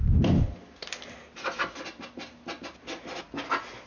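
A low thump about half a second in, then a run of short scratchy strokes of a marker pen writing on a strip of paper.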